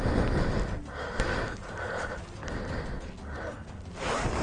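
A motorcyclist panting hard inside his helmet, quick rhythmic breaths from exertion on a steep rocky climb, over a low rumble of wind on the helmet microphone. A sharp click sounds about one and a half seconds in.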